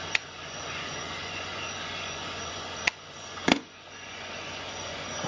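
Plastic Wera Bit-Check bit box being handled: three sharp clicks, the last and loudest a double knock about two-thirds of the way in, over a steady background hiss.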